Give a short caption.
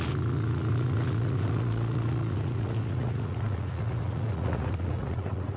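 Ural sidecar motorcycle's 650cc flat-twin engine running steadily at road speed, a constant low engine drone with road noise.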